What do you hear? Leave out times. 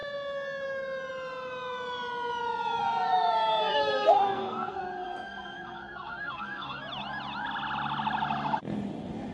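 Emergency-vehicle siren.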